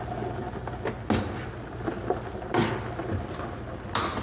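A few sharp clicks and knocks of kitchen utensils and cookware, three of them louder and about a second and a half apart, the last the loudest.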